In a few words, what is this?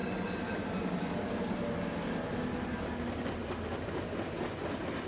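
train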